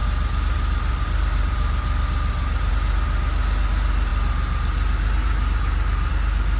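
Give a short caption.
1989 Porsche 964 Carrera 4's air-cooled 3.6-litre flat-six idling steadily just after a cold start, with a steady whine over its low rumble.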